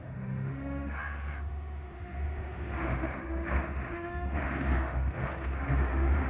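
Tron 7.0 radio-controlled 3D helicopter flying aerobatics, its rotor whine gliding up and down in pitch as it swoops past. From about two and a half seconds in, a louder pulsing chop of the rotor blades comes in.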